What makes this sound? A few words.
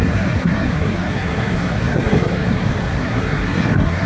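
fireworks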